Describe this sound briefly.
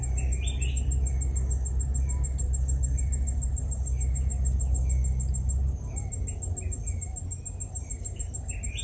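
Outdoor insect and bird chorus.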